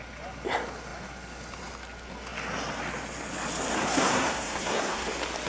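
Wind rushing over a camcorder microphone outdoors on a ski slope, low at first and building louder over the last few seconds, with faint distant voices.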